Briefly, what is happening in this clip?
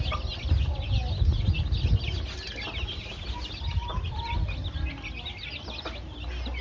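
A flock of young chicks peeping continuously in high, chirping calls while they feed, with lower, wavering calls now and then.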